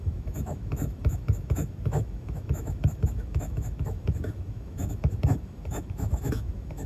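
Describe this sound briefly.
Kaweco Special mechanical pencil writing Japanese characters on textured paper: a run of short, irregular scratches and taps of the lead, stroke by stroke.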